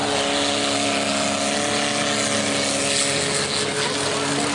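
Banger race car's engine held at steady high revs: a loud, even drone that dips slightly in pitch at first and then holds level.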